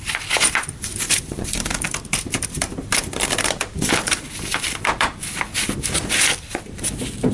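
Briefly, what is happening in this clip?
Fabric seat cover being handled and fitted onto the plastic seat shell of a 4moms mamaRoo baby rocker: rustling and small clicks.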